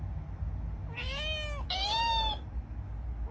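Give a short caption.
Cat meows in five pairs, each call short and arching up and down in pitch.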